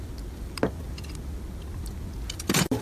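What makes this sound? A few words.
plastic bag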